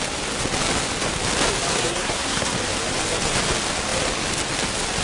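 Steady crowd hubbub of many guests talking at once in a hall, a dense noise with no single voice standing out.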